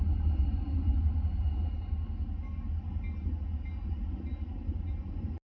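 EMD GP40-2 diesel-electric locomotive's turbocharged V16 diesel engine running, a steady deep low rumble. It cuts off suddenly near the end.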